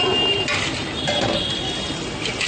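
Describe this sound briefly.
Hands mixing and squeezing marinated chicken in an aluminium bowl, with a few clinks and scrapes against the metal bowl over steady street background noise.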